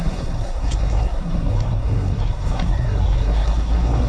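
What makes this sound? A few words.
truck engine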